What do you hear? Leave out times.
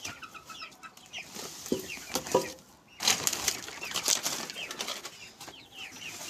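Chickens clucking and chirping in short calls throughout, over bursts of rustling and a few sharp knocks as blankets and a metal cage are handled.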